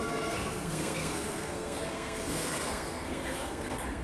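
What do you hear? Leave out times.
Indistinct chatter of several voices in a large, echoing hall over a steady low rumble, with a couple of light knocks.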